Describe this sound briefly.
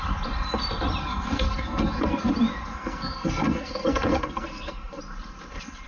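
Birds chirping over knocks and clatter of camping gear being lifted out of a car's boot and set out.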